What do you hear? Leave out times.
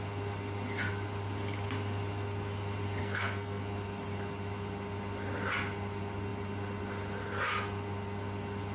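Kitchen knife cutting a rolled sheet of dough into strips on a stone countertop.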